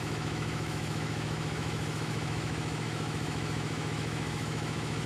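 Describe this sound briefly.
Band sawmill running steadily as its blade rips lengthwise through a bayur (Pterospermum javanicum) log: a constant machine hum with an even sawing hiss.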